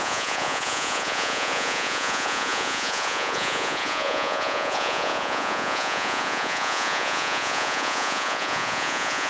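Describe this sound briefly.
Loud, steady noise of an indoor ice rink during a hockey drill: skates and sticks on the ice with voices mixed in.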